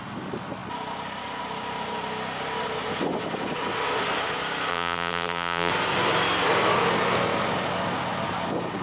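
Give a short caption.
Mini tractor engine running steadily under load while it pulls a moldboard plow through soil.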